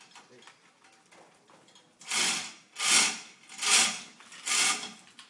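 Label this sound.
chain hoist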